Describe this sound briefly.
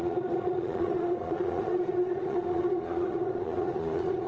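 Bangkok Skytrain carriage running along its elevated track, heard from inside the carriage: a steady whine at an even pitch over the low rumble of the running gear.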